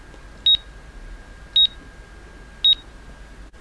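Short, high key-press beeps from the Mitsubishi GOT HMI's on-screen numeric keypad, running in GT Simulator3, one beep per key as a password of repeated 2s is entered. Three beeps come about a second apart, and a fourth comes right at the end.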